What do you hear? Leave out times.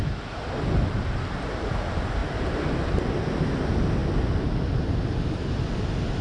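Steady rush of water released through a dam's open flood gates, with wind buffeting the camera microphone.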